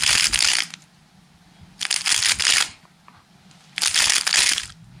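MoYu RS3M 2020 magnetic 3x3 speedcube turned fast: three quick bursts of clicking layer turns about two seconds apart, each burst one run of the Ab-perm PLL algorithm.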